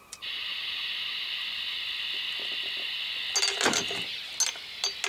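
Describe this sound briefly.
Steady rushing hiss of open-squelch receiver noise from an AN/PRC-77 military radio's handset.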